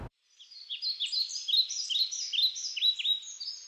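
Birds chirping: a run of quick, sharp, overlapping calls, each sweeping downward, starting about half a second in and repeating two or three times a second.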